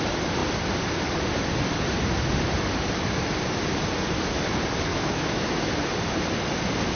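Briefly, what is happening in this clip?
Heavy downpour in a rainstorm: a dense, steady hiss of falling rain that does not let up.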